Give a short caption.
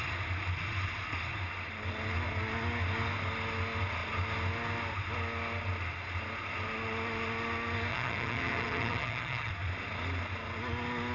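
Kawasaki dirt bike engine revving hard and shifting through the gears at speed, its pitch climbing in steps and falling back several times. Wind rushes over the helmet-mounted microphone throughout.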